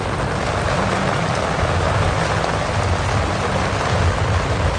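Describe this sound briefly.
Steady rain falling: an even hiss of raindrops with many fine ticks, over an uneven low rumble.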